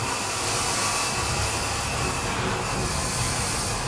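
Narrow-gauge Corris Railway passenger carriage rolling slowly along the track, heard from inside the coach as a steady running noise from the wheels and rails.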